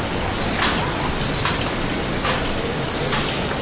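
Heavy factory machinery running with a steady low rumble and a regular beat of hissing, clanking strokes a little more than once a second.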